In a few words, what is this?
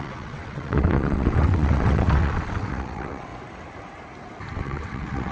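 wind noise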